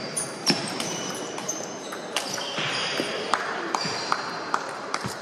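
Celluloid-type table tennis balls clicking off bats and tables from several matches at once, a dense, irregular patter of sharp clicks, some with a short high ring, over a steady hall murmur.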